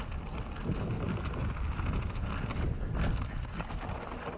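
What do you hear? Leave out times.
Mountain bike ridden fast down a dirt woodland trail: a steady rush of tyre noise and wind rumble on the microphone, with many small clicks and rattles from the bike over the rough ground.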